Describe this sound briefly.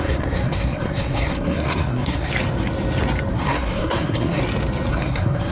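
Hands rubbing mustard and dry seasoning into raw boneless pork shoulder, a faint handling of wet meat over a steady background noise.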